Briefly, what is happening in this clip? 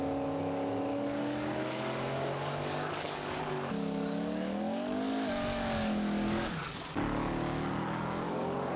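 A series of short clips of drag-racing street cars at the strip: engines revving and pulling away hard, pitch climbing and dipping, with tire squeal, each clip cut off abruptly by the next.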